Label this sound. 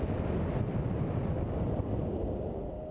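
wind noise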